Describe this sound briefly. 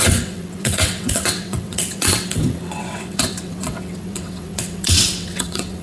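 Tech Deck fingerboard clacking on a stone countertop during finger tricks: irregular sharp clicks and taps of the small board and its plastic wheels hitting and rolling on the counter, with three louder knocks from landings spread through.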